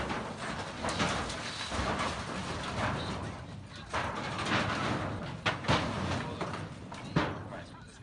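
Sheet-metal shed roof panel being lifted and tipped, its rusted steel sheeting scraping and rattling, with several sharp metallic clanks.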